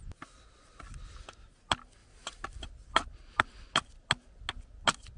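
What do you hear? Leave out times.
A knife batoned and a small hatchet chopping into a stick of green European hornbeam laid on a wooden board.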